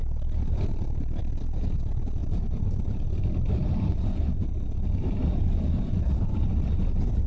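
Airbus A380 cabin noise during takeoff: a loud, steady low rumble of the engines at takeoff thrust as the jet rotates and climbs away from the runway.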